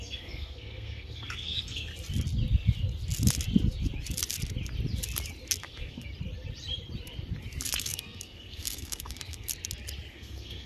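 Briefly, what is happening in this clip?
Small birds chirping and tweeting, with scattered light clicks and rustling as the net is handled.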